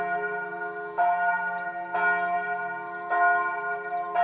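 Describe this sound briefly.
The bells of Benediktbeuern's monastery church ringing together in a full peal. Several bells of different pitch strike in a steady, overlapping run, so their tones hang on continuously.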